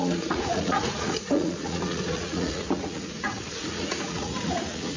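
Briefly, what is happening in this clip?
Pork and bacon pieces sizzling as they fry in an aluminium pressure cooker, stirred with a spatula that scrapes and knocks against the pot now and then.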